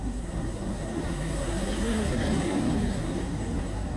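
A motorbike engine passing along the street, growing louder to a peak about two and a half seconds in and then fading, over a steady low traffic rumble.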